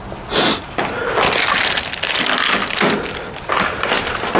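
Barber's scissors snipping through wet mannequin hair in short, irregular bursts, with comb and handling rustles.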